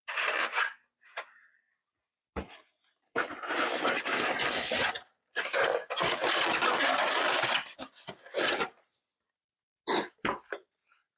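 Styrofoam packaging scraping and rubbing as a foam insert is pulled away and a foam model-plane fuselage is lifted out of its styrofoam tray. The sound comes in several separate bursts of rustling noise, the longest in the middle, with a few short sharp knocks.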